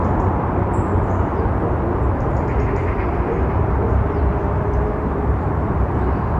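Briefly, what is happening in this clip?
Outdoor ambience dominated by a steady low rumble of distant engine noise.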